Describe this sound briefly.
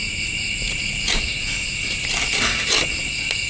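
Steady high chirping of crickets runs on throughout. Over it come scattered soft scrapes and clicks of young coconut flesh being scraped out of its shell.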